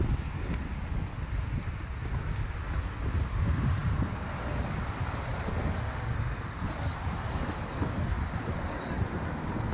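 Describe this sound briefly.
Steady city road traffic, cars and buses passing close by, with wind rumbling on the microphone throughout.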